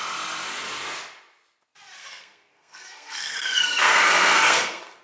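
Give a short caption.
Cordless drill driving screws into wooden ceiling framing.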